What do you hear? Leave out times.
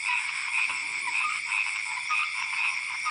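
Frogs calling in a steady chorus, short calls repeating over and over.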